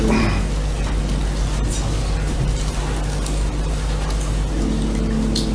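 A steady low hum under an even background hiss, with faint voices near the end.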